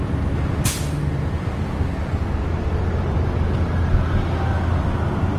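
Steady low rumble of street traffic, with a short sharp hiss about half a second in.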